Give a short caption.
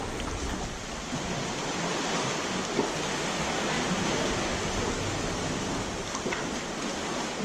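Steady rush and lapping of sea water around an inflatable kayak, with occasional splashes of the paddle.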